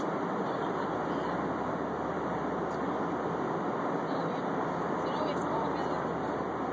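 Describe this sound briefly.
Steady cabin noise of an airliner in flight: an even, unbroken rush of engines and airflow heard from inside the cabin.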